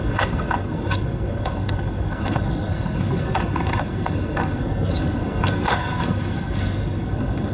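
Sharp plastic clicks and taps as a projector's power-supply circuit board is handled and pressed into its plastic mounting bracket: a handful of separate clicks, the loudest about five and a half seconds in, over a low steady hum.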